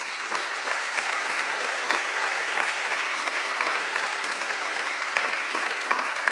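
Audience and panel applauding: steady, dense clapping from a seated crowd.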